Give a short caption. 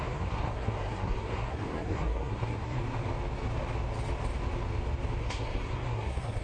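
Inside the driver's cab of an SNCB AM 78 electric multiple unit running at speed: a steady heavy rumble of wheels on rail with a steady hum from the drive, and now and then a brief click from the track.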